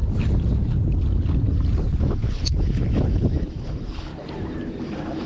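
Wind buffeting the microphone over open water, a loud fluttering rumble that eases off about three and a half seconds in. A single sharp click comes about two and a half seconds in.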